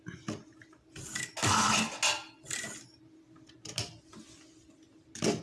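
Cloth rustling and rubbing as trouser fabric is pushed and smoothed at a sewing machine, loudest about one and a half seconds in, with a few light clicks and a faint steady hum underneath.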